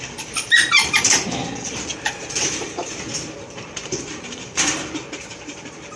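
Belgian Malinois puppies in a pen: a brief high-pitched puppy yelp about a second in, followed by scattered light clicks and scrabbling, with one sharper knock near five seconds.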